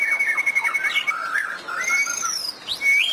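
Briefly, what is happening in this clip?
Many white-rumped shamas (murai batu) singing at once in a dense, overlapping chorus of whistles, chatter and trills, the crowded sound of a songbird contest.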